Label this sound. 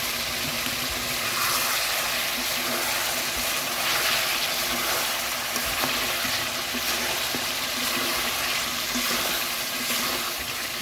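frying pan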